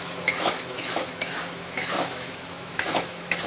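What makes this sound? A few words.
stirring spoon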